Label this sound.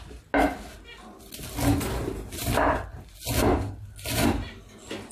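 knife chopping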